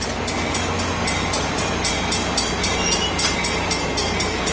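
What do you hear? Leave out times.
Caltrain bilevel passenger cars rolling past close by: a steady rumble of steel wheels on rail with evenly repeating clicks and a low steady hum underneath.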